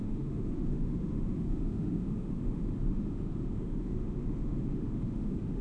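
Jet airliner cabin noise in flight: a deep, even rumble that holds steady throughout.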